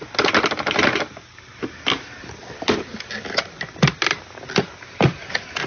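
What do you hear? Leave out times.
Plastic clicks and knocks of a Hoover upright's clear dust canister being handled and emptied.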